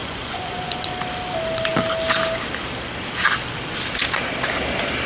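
Light clicks and taps from handling a handheld radio, then, about five seconds in, loud rustling and crinkling of the box's packaging as a hand reaches into it.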